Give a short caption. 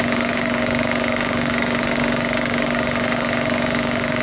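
Steady, unchanging mechanical drone: a constant hum with a few fixed higher tones over a noisy hiss, with no rise or fall.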